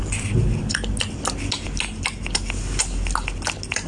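Small sharp clicks and taps, uneven and about four a second, starting about a second in: a toy unicorn being made to 'eat' from a small clear plastic cup.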